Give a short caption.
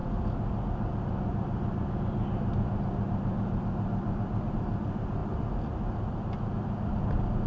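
Steady in-cabin road and engine noise of a car cruising at about 40 mph: a constant low drone with tyre hum that does not change in level.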